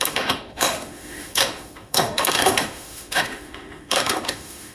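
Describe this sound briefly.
Adjustable wrench clicking and clanking against a bottom bracket tool as a bicycle's threaded bottom bracket cup is tightened, with irregular metal clicks as the wrench is lifted off and refitted between turns.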